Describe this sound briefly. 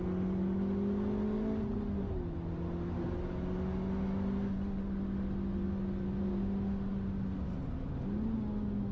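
Honda Civic Type R FK8's turbocharged 2.0-litre four-cylinder engine pulling hard, heard from inside the cabin over heavy road and tyre rumble.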